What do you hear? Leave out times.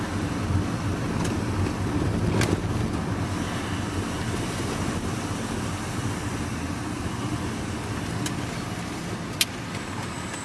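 Vehicle engine and tyre noise heard from inside the cab while driving slowly through town streets.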